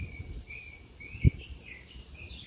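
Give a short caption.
Songbird chirping in quick runs of short notes, with a few fast falling notes later on, over gusts of low wind noise.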